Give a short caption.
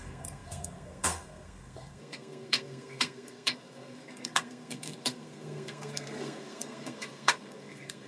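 Metal parts of a disassembled air compressor oil lubrication pump clicking and clinking as they are handled and pulled apart by hand: about a dozen sharp taps.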